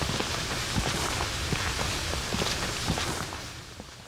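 Footsteps walking along a path with light rustling and a few sharper knocks, fading away near the end.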